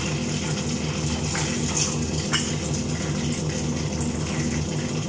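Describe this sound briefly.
Chicken frying in oil in a pan over a steady low hum of the kitchen extractor hood's fan.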